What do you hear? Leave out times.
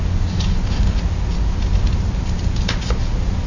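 Small sharp embroidery scissors snipping through fabric backed with paper fusible web: a few separate, short snips.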